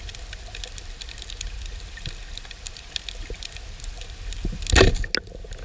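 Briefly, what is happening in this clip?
Underwater sound on a submerged camera: a low rumble of moving water that swells now and then, with scattered faint clicks.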